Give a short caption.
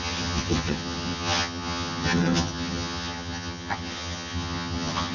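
Small clicks, knocks and rustles of things being handled on a workbench.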